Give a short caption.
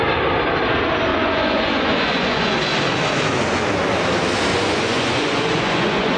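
Boeing 747-8F freighter's four GEnx turbofan engines on landing approach. The jet noise grows steadily louder as the aircraft comes in low.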